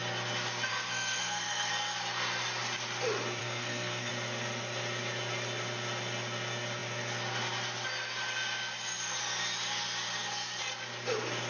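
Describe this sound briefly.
Band saw running steadily with its motor hum, the blade sawing through wood.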